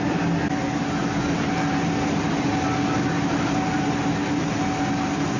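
Steady mechanical drone of an engine running and a shop heater going, with a constant low hum and a higher whine held throughout.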